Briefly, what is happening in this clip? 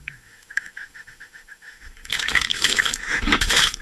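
Water splashing and churning around an underwater camera as it nears or breaks the surface.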